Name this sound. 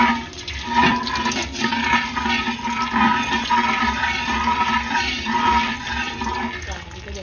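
running water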